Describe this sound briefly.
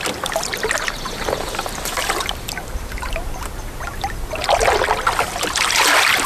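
Wooden canoe paddle stroking through calm water.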